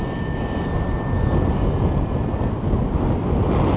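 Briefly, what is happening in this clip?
Steady rush of airflow buffeting the camera microphone of a paraglider pilot in flight.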